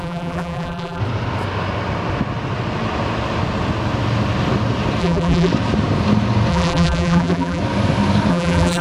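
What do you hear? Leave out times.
Union Pacific freight train's diesel locomotives running as they approach and pass below, a steady low engine drone that grows louder.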